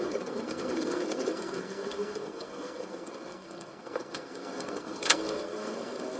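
Hand tap turned in a T-handle tap wrench, cutting a thread into a steel block: squeaking and scraping of the tap in the metal, with a sharp click about five seconds in.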